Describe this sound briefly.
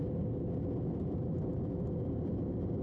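Airbus A321 cabin noise on approach.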